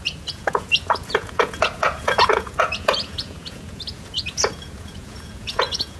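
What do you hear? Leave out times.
Chabo chicks peeping in short, high chirps, with scattered sharp taps of beaks pecking at the feed bowl.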